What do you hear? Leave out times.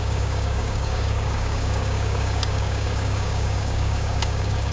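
Cessna 172's four-cylinder Lycoming engine and propeller idling steadily after start, a low, even drone. A few faint light clicks come now and then.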